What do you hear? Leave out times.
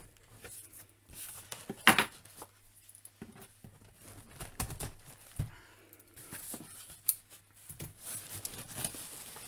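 Hands handling a cardboard shipping box and picking at its packing tape: scattered taps, scrapes and crinkles.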